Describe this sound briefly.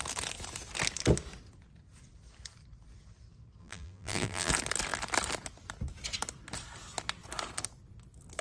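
Clear plastic packaging crinkling and tearing as it is opened, with scissors cutting through the plastic.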